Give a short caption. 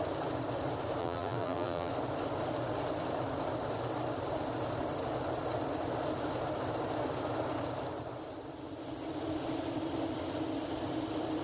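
Steady in-flight cabin noise of a Boeing 737-800: the even roar of its CFM56 turbofan engines and the rush of air along the fuselage.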